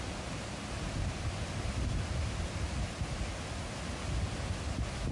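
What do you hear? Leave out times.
Rushing water of a rocky mountain river tumbling over small cascades and rapids below a waterfall: a steady, full hiss.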